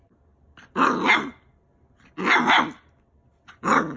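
Six-week-old puppy barking three times, each bark about half a second long and spaced about a second and a half apart.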